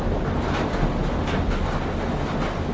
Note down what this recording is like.
Thunderstorm in Moscow, recorded from the windowsill of a flat at the 8th floor